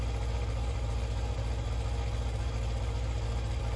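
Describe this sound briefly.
2005 Corvette's modified V8 idling steadily through a Hooker Blackheart axle-back exhaust.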